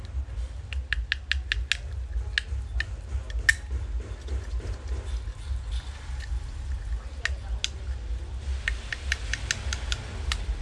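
Light clicks and scratches in short quick runs, from scraping and peeling the old polarizer film and adhesive off a motorcycle's LCD dashboard screen, over a steady low hum.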